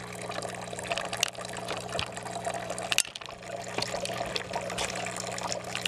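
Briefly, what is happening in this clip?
Decorative rock fountain running, water trickling and splashing steadily over the stone, with a low steady hum underneath.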